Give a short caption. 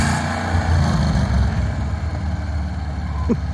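Chrysler air raid siren's Hemi V8 engine running steadily.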